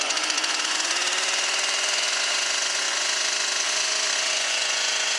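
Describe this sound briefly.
Husqvarna 445 two-stroke chainsaw cold-started in deep frost.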